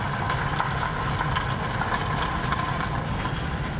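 Car driving slowly, heard from inside the cabin: a steady low rumble of engine and tyres on concrete, with a faint steady high tone above it.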